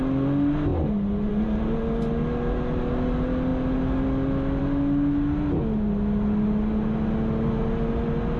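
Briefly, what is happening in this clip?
Bentley Continental GT engine under hard acceleration.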